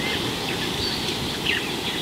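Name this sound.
bird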